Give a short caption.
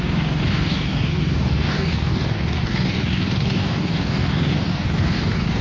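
Street traffic heard from a bicycle: motorcycle and car engines running close by in slow traffic, a steady low rumble.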